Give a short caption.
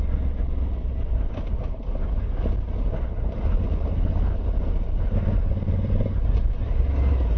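Honda CRF1100L Africa Twin's parallel-twin engine running under load on loose gravel, revs rising and falling as the rear tyre spins. A few stones click against the bike.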